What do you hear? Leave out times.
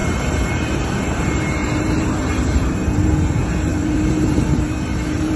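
Boeing 747 freighter's jet engines running close by: loud, steady engine noise with a low hum through it.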